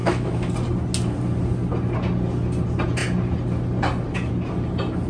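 Scattered faint clicks and ticks of fingers handling a plastic Chevy bowtie emblem and picking at its adhesive backing, over a steady low hum.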